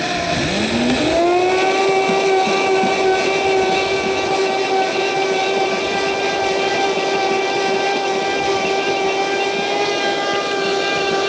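Vitamix blender motor spinning up over about two seconds to a steady high whine, grinding dry rolled oats into oat flour.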